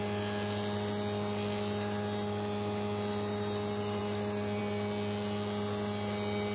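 Spindle moulder running with a Steff 2034 power feeder driving a wooden board past the cutter: a steady motor hum with an even rush of cutting over it.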